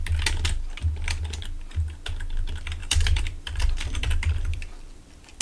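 Typing on a computer keyboard: a run of irregular key clicks, with one louder keystroke near the end.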